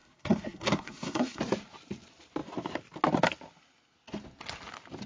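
Handling noise: irregular crinkling, rustling and light clicks of plastic packaging being handled, with a short lull partway through.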